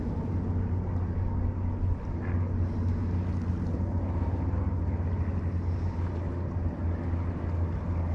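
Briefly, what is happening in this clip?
A steady low motor hum that holds level throughout.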